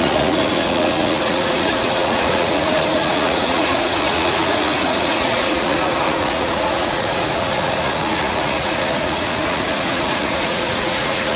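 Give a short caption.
Pet-food extruder production line running: a steady machine drone with a couple of held humming tones.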